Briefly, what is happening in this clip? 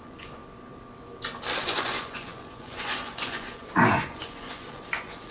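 Close-miked chewing: wet, smacking mouth sounds of a man eating a mouthful of fast food.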